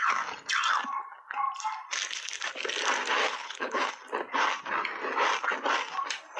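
Biting and chewing a block of refrozen ice coated in matcha powder, close to the mouth: a quick run of sharp crunches, several each second.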